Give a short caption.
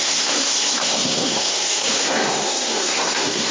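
Steam train heard from an open carriage window: a steady hiss of steam and rushing air.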